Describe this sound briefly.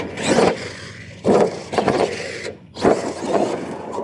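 R/C monster truck driving hard on a dirt course: its motor revving in bursts and its tyres scrabbling on dirt, with several sudden loud bangs from jumps and landings off the ramps.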